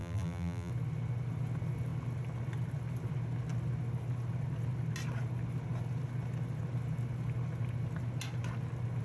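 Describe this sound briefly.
Ramen cooking on the stove: a steady bubbling boil over a constant low hum.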